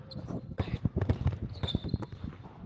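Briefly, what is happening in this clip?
A basketball being dribbled and bouncing on a hardwood gym floor, repeated sharp thuds, with short high squeaks of sneakers on the court.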